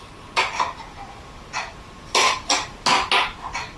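A series of short, light clicks and taps as a plastic spoon is pressed against the snap contacts of a toy circuit-kit conductivity tester, the two loudest in the second half.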